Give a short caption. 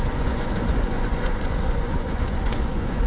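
Steady wind rush on a foam-covered GoPro microphone, mixed with the tyre and road noise of a 1999 Felt 50 bicycle riding along a road.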